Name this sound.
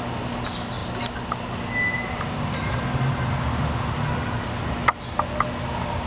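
ambience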